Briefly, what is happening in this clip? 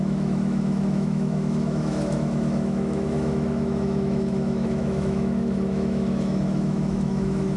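Commercial lawn mower engine running steadily at a constant high speed while mowing, an even drone with no change in pitch.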